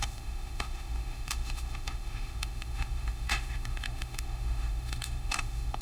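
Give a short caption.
Double-sided adhesive tape crackling and popping as a metal pry tool separates a laptop's plastic screen bezel from the display, in scattered sharp clicks with a few short scraping swishes.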